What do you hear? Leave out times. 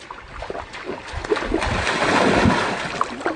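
Shallow stream water splashing hard as a person lunges into it to grab fish.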